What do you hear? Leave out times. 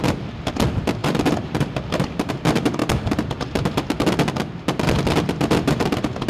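Fireworks going off in rapid succession: a dense, unbroken run of bangs and crackles.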